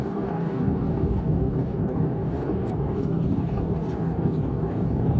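Steady rumble of a moving car heard from inside the cabin: engine and road noise while driving.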